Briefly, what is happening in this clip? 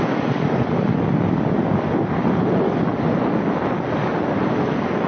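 Rough sea surging and breaking over rock armour in a steady wash of surf, with wind buffeting the microphone.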